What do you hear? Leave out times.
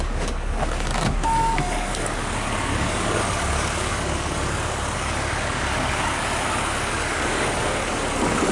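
1982 BMW 320i's four-cylinder engine idling steadily.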